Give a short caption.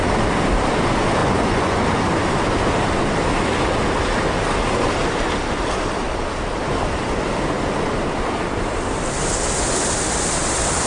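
Ocean waves surging and washing, a steady rush of surf.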